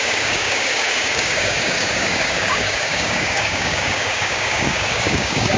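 River water rushing steadily, with a few low thumps near the end.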